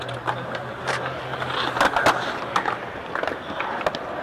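Skateboard clattering on concrete: a run of sharp clacks as the board hits the ground, with wheels rolling, the loudest two clacks a little over two seconds in.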